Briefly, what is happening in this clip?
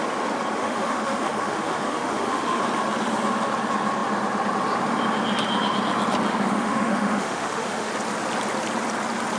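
Stream water running over rocks, with the faint whine of a 1/10-scale RC crawler's 55-turn electric motor and gears as it drives through the water.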